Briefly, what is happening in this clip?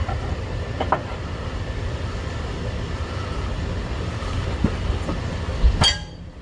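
Steel tire irons knocking, clanking and scraping against an Allis-Chalmers tractor's steel wheel rim as the tire bead is levered onto it by hand: scattered metal knocks.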